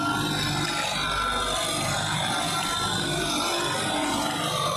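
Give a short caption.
Sonalika tractor's diesel engine running steadily under load, with its rotavator churning through mud and water in a flooded field, giving a rough grinding rasp over the engine.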